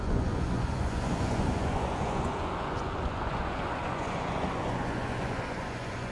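The 12-cylinder Alco 251B diesel prime mover of an RS-18u locomotive running on a cold start, a steady low rumble while it pours heavy exhaust smoke. It is in the rough early stage of a cold start, before the engine settles into its smoother Alco burble.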